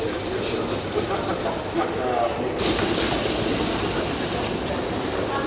Braunschweig Hauptbahnhof, alte mechanische Anzeigetafel, rec 2004